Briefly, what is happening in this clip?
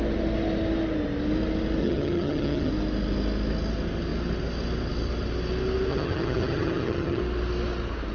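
Backhoe loader's diesel engine running as the machine drives off along the trench, its pitch rising and falling with the throttle.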